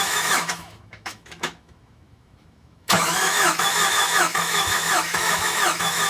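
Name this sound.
car engine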